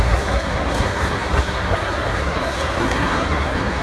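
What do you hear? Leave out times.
Freight train of tank cars, autoracks and covered hoppers rolling past, its steel wheels rumbling on the rails in one steady, continuous run of sound.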